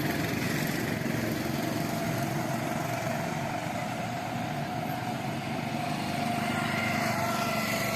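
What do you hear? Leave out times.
Small go-kart engines running as several karts lap the track, a steady buzzing drone.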